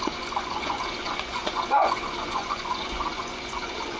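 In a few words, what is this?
dog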